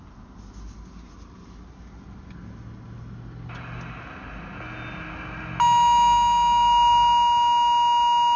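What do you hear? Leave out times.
Uniden handheld scanner picking up a fire dispatch channel: radio hiss opens up.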